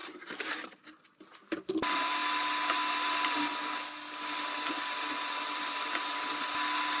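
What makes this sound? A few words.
table saw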